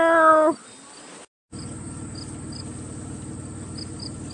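A person gives a drawn-out moo, imitating a cow; it rises in pitch and then holds for about a second. Then crickets chirp a few times over a steady low hum.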